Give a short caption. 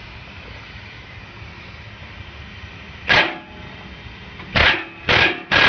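Pneumatic air hammer fired in short bursts, driving a punch against the ears of a Shockit socket to break loose a rusted, stuck rear oxygen sensor.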